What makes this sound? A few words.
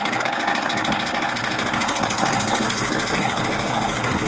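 tractor engine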